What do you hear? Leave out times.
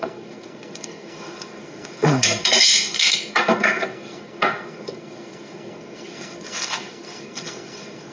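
A steel pipe wrench clanking and scraping on a brass compression fitting held in a vise, in a few short bursts of metal clatter as the wrench is reset and pulled to tighten the nut the extra turns past finger tight.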